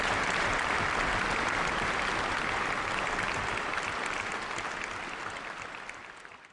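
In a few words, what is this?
audience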